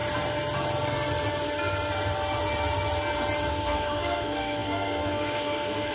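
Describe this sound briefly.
Handheld rotary tool running with a small burr, grinding a piece of quartz: a steady whine over a high hiss.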